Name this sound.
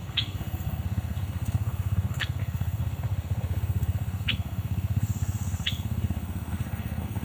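bird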